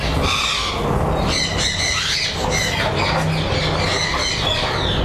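Many parrots squawking and screeching at once, calls overlapping throughout, over a low steady hum.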